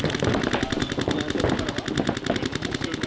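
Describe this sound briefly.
Paintball markers firing in rapid volleys, several guns at once.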